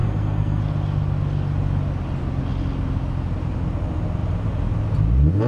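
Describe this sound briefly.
The 3.8-litre V6 of a 2011 Hyundai Genesis Coupe 3.8 Track idling steadily, heard at its dual exhaust tips.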